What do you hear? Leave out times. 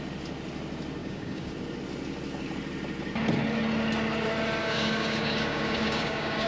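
Diesel engine of farm machinery running steadily.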